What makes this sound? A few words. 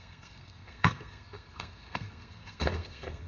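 basketball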